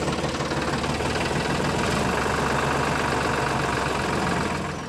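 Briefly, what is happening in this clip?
Tractor engine running steadily with an even chugging rhythm.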